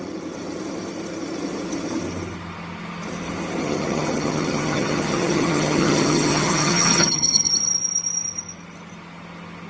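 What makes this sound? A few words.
lathe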